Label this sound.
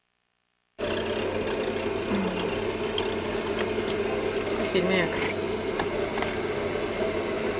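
engine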